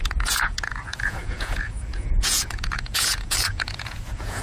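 Krylon aerosol spray-paint can sprayed in short hissing bursts: a few right at the start, then a quick run of about five more from about halfway through.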